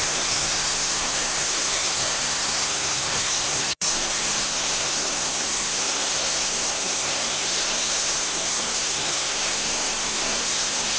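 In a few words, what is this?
stream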